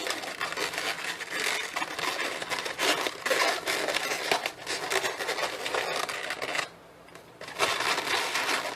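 Inflated latex twisting balloons (260s) squeaking and crackling as they are twisted and rubbed against each other and the hands, with a pause of about a second a little past the middle.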